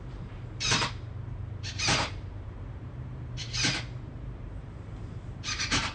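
Cordless drill driving screws into wood in four short bursts, a second or two apart, over a steady low hum.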